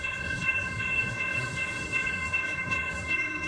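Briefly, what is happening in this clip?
Railroad crossing bell ringing steadily with evenly repeated strikes while a freight train of tank cars rolls through the crossing.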